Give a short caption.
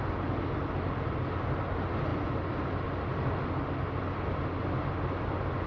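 Steady road and engine noise of a moving car, heard from inside the cabin, with a constant low hum.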